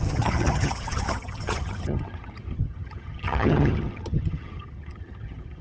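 Wind on the microphone and the handling noise of landing a small largemouth bass in a canoe: rustling and scuffing, with a sharp knock against the hull about four seconds in.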